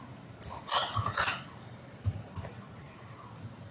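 Computer keyboard keystrokes, faint: a quick run of about half a dozen key clicks about half a second in, then two lighter clicks a little later, as text is entered into a field.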